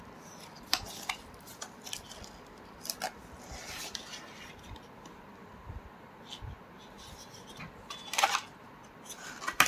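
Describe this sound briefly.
Product packaging handled and opened by hand.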